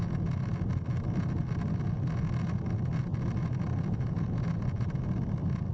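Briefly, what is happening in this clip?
Steady low roar inside the cabin of a Boeing 777-300ER climbing at altitude: its GE90-115B turbofans and the airflow over the fuselage, with no change in pitch or level.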